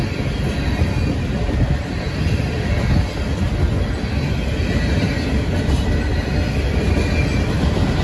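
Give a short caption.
Freight train of boxcars, refrigerator cars and tank cars rolling steadily past close by: a continuous rumble and clatter of steel wheels on the rails, with a faint high wheel squeal now and then.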